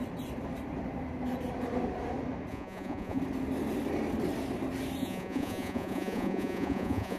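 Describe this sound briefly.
Class 170 Turbostar diesel multiple unit heard from inside the vestibule while running: a steady hum of the underfloor diesel engine over the rumble of wheels on rail.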